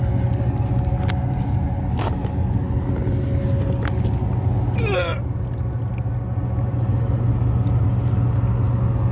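A steady low engine drone with a few steady pitched tones above it, with faint clicks here and there and one short sweeping sound about five seconds in.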